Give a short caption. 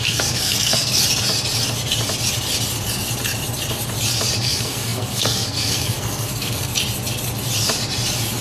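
R2-steel Japanese kitchen knife blade being stroked back and forth on a wet whetstone: a steady gritty scraping with each pass.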